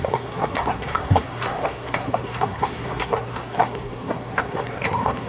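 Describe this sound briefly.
A person chewing a chewy piece of boiled monkfish.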